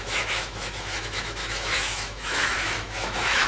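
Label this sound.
chalk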